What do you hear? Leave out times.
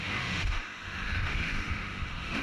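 Motocross bike engine under race throttle, heard from the rider's helmet camera, revving up and dropping back over and over as the rider accelerates, shifts and backs off for corners. A few sharp knocks cut through the engine noise.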